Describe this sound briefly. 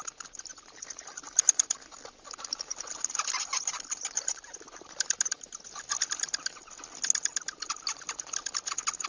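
Bats chittering and squeaking in rapid, high-pitched bursts that swell and fade.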